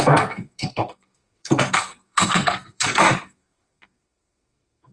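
Typing on a computer keyboard in several quick bursts of keystrokes, stopping about three and a half seconds in, then one short click near the end.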